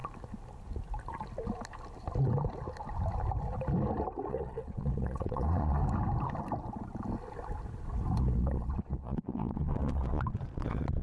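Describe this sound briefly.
Muffled underwater sound through an action camera's waterproof housing held under the sea: low, uneven rumbling and gurgling of water moving against the housing, with scattered faint clicks.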